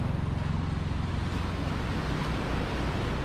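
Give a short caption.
Vehicles driving through shallow floodwater: engines running and wheels churning and splashing the water.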